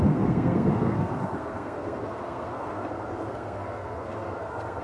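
Airbus A340-300's four CFM56 jet engines running at low taxi power as the airliner moves past: a loud low rumble fades over the first second and a half, then settles into a steady, quieter hum.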